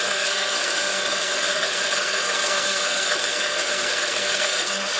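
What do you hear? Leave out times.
Blender with a stainless-steel jar running steadily on a low setting, emulsifying a vinaigrette as olive oil is slowly poured in through the lid opening.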